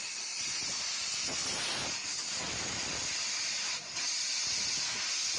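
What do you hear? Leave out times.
Assist gas hissing loudly from the nozzle of a 1 kW fiber laser cutting head as it cuts 3 mm brass, broken by brief dips as the head moves between cuts.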